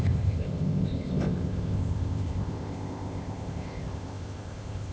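A steady low rumble with a faint hum that swells and fades about a second in.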